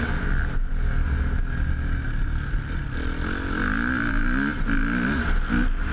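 Motocross bike engine, heard on board from the rider's helmet, revving up and down as the bike is ridden along the dirt track. From about halfway through, its pitch rises and falls repeatedly.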